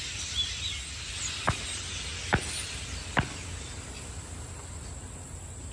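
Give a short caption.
Outdoor ambience with scattered short bird calls from a large flock flying over the trees, a steady high insect drone and a low rumble.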